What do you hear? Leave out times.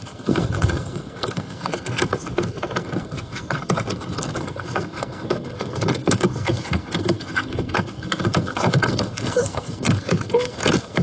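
Irregular clicking, clinking and knocking as a seatbelt retractor assembly is unbolted and worked out of a pickup truck's door-pillar trim: tools and the belt's metal and plastic parts being handled.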